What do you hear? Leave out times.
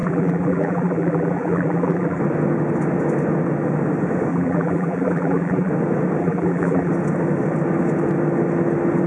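Steady cabin noise inside an Airbus A321 on the ground, its jet engines running at low thrust, with a steady hum under an even rush of air.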